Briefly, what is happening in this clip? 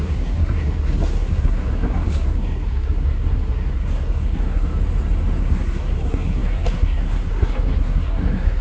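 Steady low rumble of a Mercedes-Benz OH 1526 tour bus's diesel engine, heard from inside the cabin as it crawls in a traffic jam.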